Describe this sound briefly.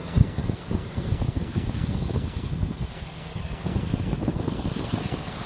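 Jeep engine running with a steady drone while water rushes and splashes against the body as it wades through a river. Wind buffets the microphone.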